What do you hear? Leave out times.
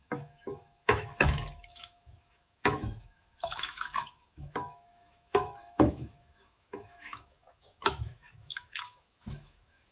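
Wooden spoon stirring oats and water in a stainless steel saucepan. Its repeated knocks and scrapes against the pan make the steel ring briefly, and a few short splashes of water are poured in between.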